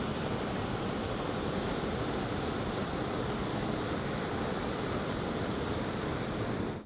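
Hot-air balloon's propane burner firing in one long blast, a loud steady rushing noise that shuts off suddenly about six and a half seconds in.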